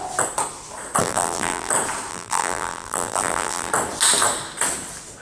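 Table tennis rally: the ball clicking sharply off the rubber-covered bats and bouncing on the table, about two hits a second, each ringing briefly in the hall.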